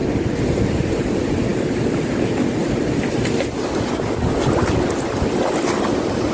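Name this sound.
ambient noise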